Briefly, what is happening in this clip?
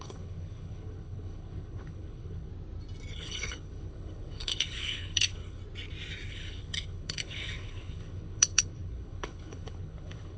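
Steel clinking and scraping as a forged leaf-spring cleaver blade is handled on an anvil.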